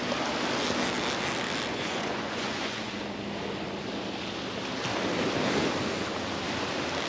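Gulf surf washing onto the beach, with wind buffeting the microphone; a wave surges louder about four and a half seconds in.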